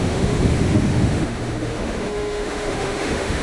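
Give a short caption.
Small ocean waves breaking and washing up over the sand at the water's edge.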